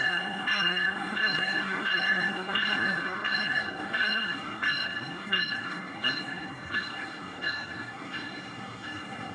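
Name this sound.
locomotive bell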